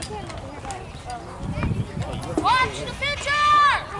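A high-pitched voice shouting: a short rising yell about two and a half seconds in, then a louder, longer drawn-out shout near the end, over low background chatter.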